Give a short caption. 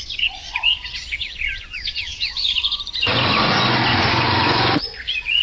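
Many small birds chirping in quick, short calls.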